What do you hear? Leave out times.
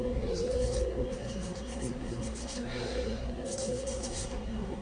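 Short scratchy rubbing strokes, a few of them in quick succession, as a metal fishing-reel part is scrubbed by hand to clear salt residue, over a steady low electrical hum.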